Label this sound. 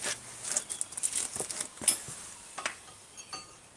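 micrometer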